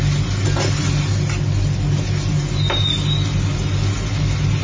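Jaggery-and-coconut filling sizzling faintly in a nonstick pan as it cooks down and dries, with a wooden spatula stirring and a few light taps and scrapes against the pan. A steady low hum runs underneath.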